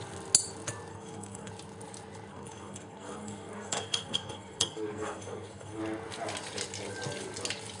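Glass clinking twice near the start, then a run of small clicks and gritty scraping as a tamarind ball is worked in sugar over a glass.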